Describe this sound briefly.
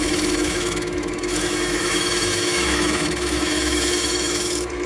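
Wood lathe running with a steady hum while a turning tool cuts the inside of a spalted beech bowl with a rough, scraping hiss.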